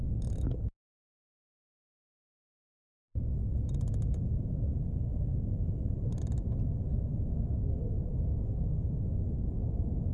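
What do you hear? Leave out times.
3/8-inch-drive ratchet clicking in short runs as it turns an oil filter socket to torque down a new spin-on oil filter, over a steady low rumble.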